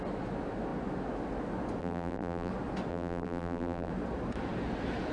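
Penang Hill Railway funicular car running along its track: a steady, even rumble of the car's wheels on the rails, heard from inside the cabin.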